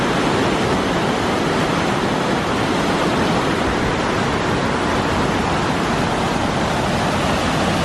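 Fast mountain river rushing over rocky cascades: a steady, loud wash of white water.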